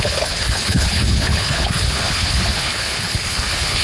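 Water pouring from a bottle into the pot of a Coleman FyreStorm PCS cook set, a steady trickle and splash.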